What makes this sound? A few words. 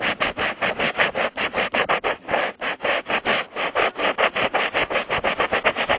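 scribbling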